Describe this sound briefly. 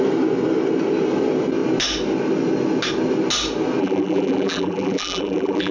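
Gas forge burner running with a steady, even roar. Over it, a hammer strikes a hot square steel bar on an anvil with sharp, ringing blows that come in scattered groups, not a steady rhythm.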